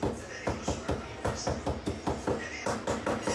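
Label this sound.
knife chopping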